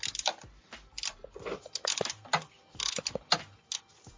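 Socket ratchet with an extension clicking in short, irregular bursts as it is worked back and forth on a tight thermostat housing bolt.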